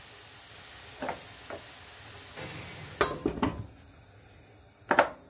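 Vegetables frying in a pan, sizzling steadily, with several clinks and knocks of the metal pan lid against the pan; the loudest clank comes about five seconds in.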